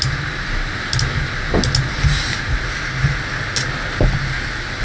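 Several sharp clicks of a computer mouse: one near the start, one about a second in, a quick pair just before two seconds, and a louder one near four seconds, over a faint low background hum.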